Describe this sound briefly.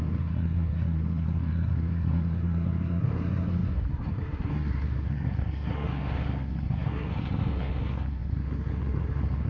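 Yamaha XVS 650 Drag Star Classic's V-twin engine running under way as the motorcycle picks up speed.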